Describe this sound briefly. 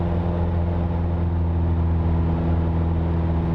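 Single-engine light airplane's piston engine and propeller droning steadily, heard inside the cockpit.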